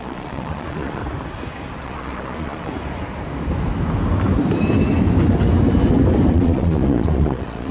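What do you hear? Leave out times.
A moving bus: a steady engine drone and road rumble, with a few light knocks.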